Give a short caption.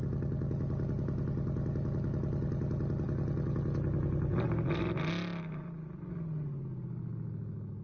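2023 Ford Mustang GT's 5.0-litre Ti-VCT V8 cold-starting through its quad exhaust.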